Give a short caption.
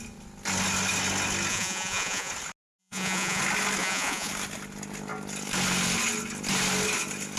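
Kelani Komposta KK100 shredder running and chopping leafy branches fed into its chute.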